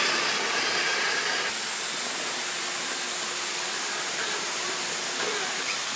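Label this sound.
RC car motor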